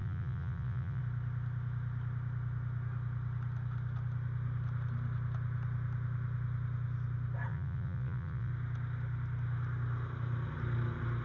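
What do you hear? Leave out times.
A fire engine's diesel engine runs steadily at pumping speed, with a strong, even low hum.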